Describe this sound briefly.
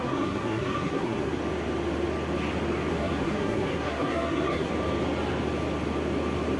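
Steady drone of a car ferry's engines and machinery on its enclosed vehicle deck: a deep hum with a thin steady whine running through it.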